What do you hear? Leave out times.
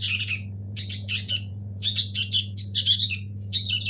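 Fledgling sooty-headed bulbuls giving begging calls.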